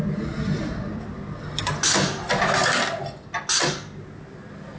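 UZU automatic placket sewing machine running a cycle: a low steady hum, then three loud bursts of hiss-like noise about two seconds in, each under half a second long, before it settles back to a quieter hum.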